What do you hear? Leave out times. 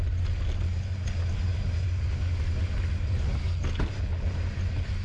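Mountain bike riding down a rocky dirt trail: tyres crunching over stones, and the bike rattling and clattering with many sharp knocks, over a steady low rumble.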